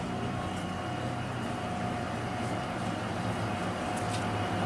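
Diesel locomotive idling: a steady low engine hum with a constant whine above it, slowly growing louder.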